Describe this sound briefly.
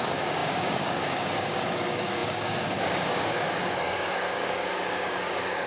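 New Holland tractor engines running steadily under load as they pull an AVR Apache four-row trailed potato harvester and its unloading trailer through the field.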